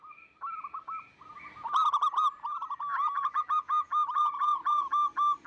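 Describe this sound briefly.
Zebra dove (perkutut) cooing: a dozen or so loud phrases, each a fast run of short bubbling notes.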